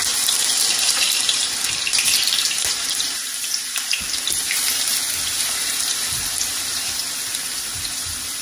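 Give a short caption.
Sliced potato rounds frying in hot oil in a pan.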